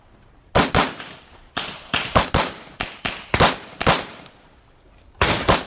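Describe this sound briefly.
Rapid gunfire from a competition shooter, fired in fast strings of about two to six shots with short pauses between strings.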